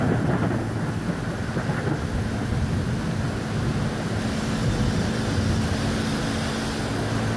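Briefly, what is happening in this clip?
Heavy thunderstorm rain pouring steadily.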